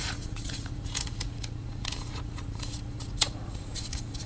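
Trading cards handled on a wooden tabletop: faint taps and ticks as a card is laid onto a stack, with one sharper click about three and a half seconds in. A steady low hum runs underneath.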